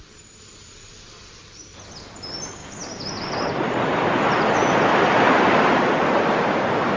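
Sea surf on a sandy beach. After a quiet start with faint bird chirps, the rush of a wave washing up the shore swells from about two and a half seconds in and stays loud.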